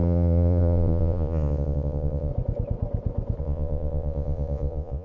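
Motorcycle engine running at idle with an even, pulsing beat. It is loudest at first and fades away shortly before the end.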